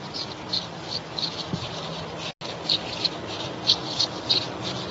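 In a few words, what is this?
footsteps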